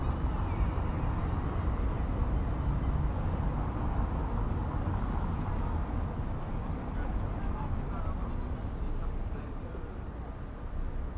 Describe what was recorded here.
Quiet Sunday around noon at the town hall square with 2 PM chimes of the town hall clock. A few people around talking, a little traffic in a distance some gulls. Sony PCM-A10 recorder with Soundman OKM II Klassik microphone and furry windjammer.